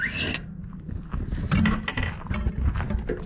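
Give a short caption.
Mountain-bike rear wheel being taken out of the frame: scraping and small clicks of the axle and metal parts.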